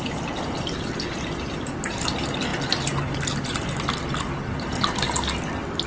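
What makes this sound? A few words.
liquid pouring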